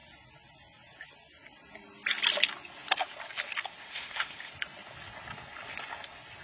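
Shallow water splashing and sloshing around a wels catfish lying at the water's edge: a cluster of splashes starts about two seconds in, then thins out into occasional smaller ones.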